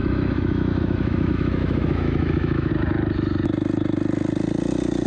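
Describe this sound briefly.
Dirt bike engine being ridden hard, heard close up from a camera on the bike: the pitch rises and falls over and over with throttle and gear changes.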